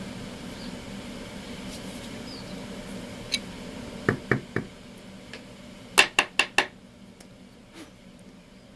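Sharp metallic clicks and knocks as vice grips and an aluminum bar are handled against a tabletop: three about halfway through, then four louder ones in quick succession, over a low steady hum that drops away after them.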